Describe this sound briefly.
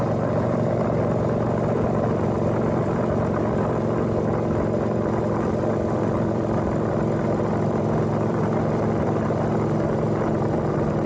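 Motorcycle engine running steadily under way, with wind rumbling on the microphone.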